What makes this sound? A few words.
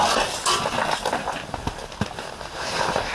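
rustling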